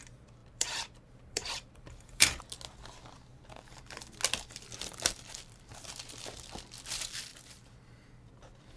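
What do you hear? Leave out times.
Plastic shrink-wrap crinkling and tearing as it is worked off a sealed trading-card box, in irregular crackles with a few sharp louder snaps.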